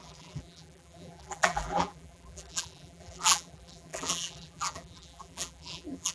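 Small metal spoon clinking and scraping against the side of a miniature stainless steel pot while stirring, a string of light irregular clicks that stops abruptly near the end.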